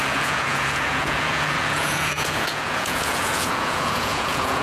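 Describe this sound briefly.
Steady street background of traffic noise with a low hum, broken by a few sharp knocks.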